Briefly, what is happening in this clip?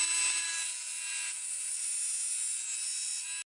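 Dremel rotary tool with a cutoff wheel spinning up with a rising whine.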